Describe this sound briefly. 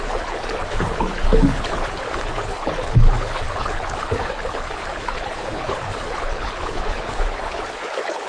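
River water rushing and gurgling, with scattered low thuds.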